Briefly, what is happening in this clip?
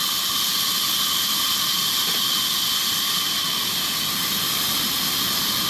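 Large sawmill band saw running steadily, its blade cutting through a log fed on a rail carriage: an even, high hissing whine.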